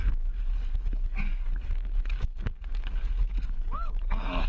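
Wind rumbling steadily on the action camera's microphone, with sharp knocks as the camera is moved about in the boat near the middle, and a short rising-and-falling cry about four seconds in.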